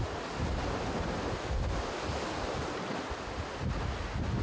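Sea water rushing along a racing yacht's hull under way, with wind buffeting the microphone in irregular low thumps.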